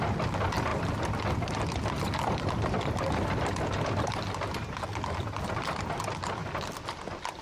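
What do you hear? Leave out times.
Horses' hooves clip-clopping on stone paving as horse-drawn carriages move along, a dense patter of many hoofbeats.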